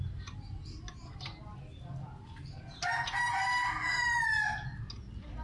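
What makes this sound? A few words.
rooster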